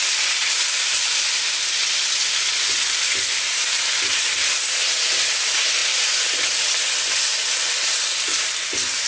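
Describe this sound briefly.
Pork and blanched Napa cabbage sizzling and being stir-fried in a hot cast iron wok, a steady loud hiss.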